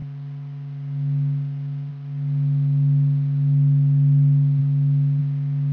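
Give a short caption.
Sonification of the Sun presented as its 'sound': a deep, steady drone that swells and dips in loudness.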